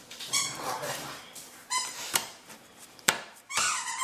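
A dog whining in short, high-pitched cries, four or five times, with two sharp snaps in between.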